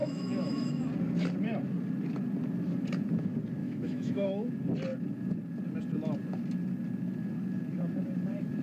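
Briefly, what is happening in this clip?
Location sound from old news film: a steady low din of voices and outdoor noise, with a few scattered clicks.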